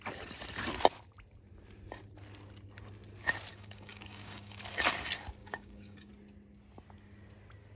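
Crunching and rustling of someone moving over a creek bed's wet gravel, stones and leaves, in two bursts about a second long, one near the start and one about four and a half seconds in, with a sharp click between them.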